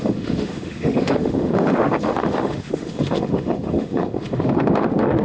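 Wind buffeting the microphone of a hand-held camera, with rustling and knocks from the camera being handled. A brief, loud scrape comes right at the start.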